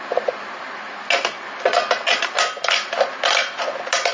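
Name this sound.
tin snips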